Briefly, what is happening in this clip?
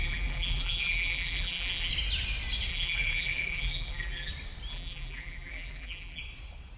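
Birdsong.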